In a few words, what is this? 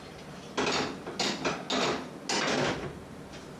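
water tap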